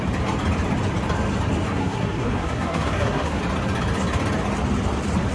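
Escalator running under a rider: a steady low mechanical hum and rumble.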